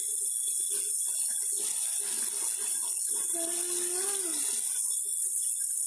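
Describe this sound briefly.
Tap water running in a steady hiss.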